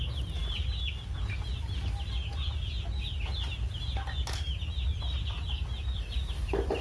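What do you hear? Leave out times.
Young chickens peeping continuously in a pen, with some lower clucking later on, over a steady low hum.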